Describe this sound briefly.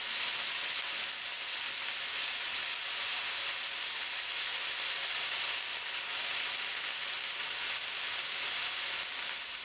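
Onion and kakinoki-take (wild enoki) mushrooms sizzling as they fry in a nonstick frying pan, a steady hiss.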